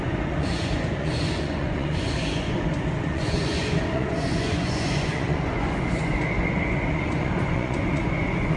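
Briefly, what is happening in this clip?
Cabin noise of a Downtown Line C951 metro train running.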